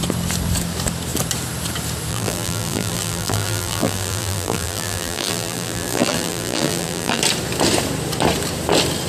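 Footsteps on a bamboo-pole footbridge: the poles knock and clack under each step, about two a second, loud and regular from about halfway in. Before that come fainter, scattered clicks of steps along a dirt path.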